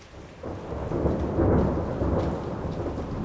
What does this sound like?
Soundscapes > Nature
Progressively louder thunderbolts
Rain and a series of thunderbolts, from a low rumble to a high-intensity thunderbolt toward the end of the recording.
quiet, atmosphere, progressive, ambient, loud, thunderbolts